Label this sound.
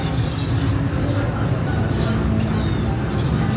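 finch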